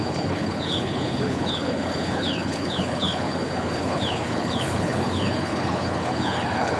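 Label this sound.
bird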